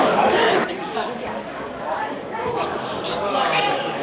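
Several spectators chattering at once, voices overlapping, a little quieter from about a second in.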